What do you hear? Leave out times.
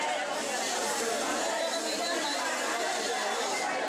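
Fish-market chatter: several vendors and shoppers talking over one another without a pause.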